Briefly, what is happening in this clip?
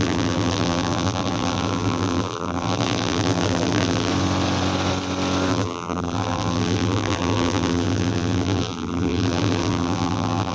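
43cc two-stroke brushcutter engine running at high revs while its 2.8 mm nylon trimmer line cuts short, thin grass. Several times the engine speed dips briefly and picks back up.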